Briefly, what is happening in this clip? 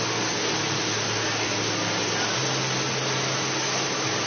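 Steam shower cabin's body jets spraying water against the glass, a steady hiss.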